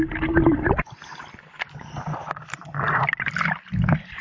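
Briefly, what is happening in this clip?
A hand push net for shrimp being shoved through shallow seawater.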